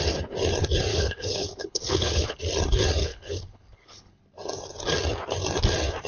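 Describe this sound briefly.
Stone roller rolled back and forth over whole black gram (urad) on a carved stone grinding slab (sil-batta).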